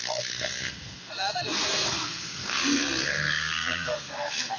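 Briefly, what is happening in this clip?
Motocross dirt bikes racing, their engines revving up and dropping back again and again as riders pass, jump and land, with people's voices mixed in.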